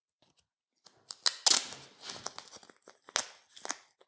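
Playing cards being taped by hand onto a ring: a quick, uneven run of short rasps of sticky tape, clicks and card rustles, starting about a second in.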